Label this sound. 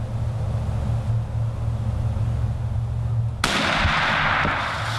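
shotgun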